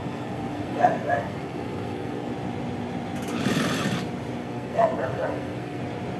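Industrial sewing machine humming steadily and stitching briefly for about a second midway. A dog barks several times in short yelps, mostly in pairs.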